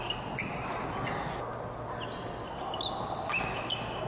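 Badminton rally on a hall court: rubber-soled shoes squeak in short chirps on the court floor, and rackets strike the shuttlecock with sharp clicks, the loudest about three and a half seconds in. Underneath is the echoing background of a large sports hall.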